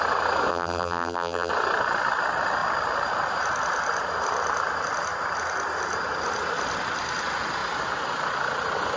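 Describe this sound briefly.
Air ambulance helicopter heard from a distance: a steady drone of its engine and rotor as it comes down and sets down on the beach.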